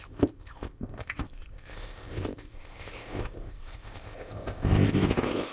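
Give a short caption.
Close-miked crunching and chewing of a mouthful of shaved ice, a dense run of crisp crackles with a steady chewing rhythm.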